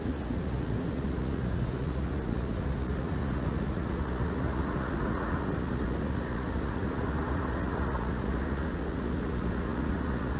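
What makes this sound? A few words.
ambient noise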